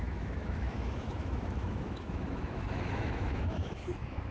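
Wind buffeting the microphone outdoors: an uneven, gusting rumble.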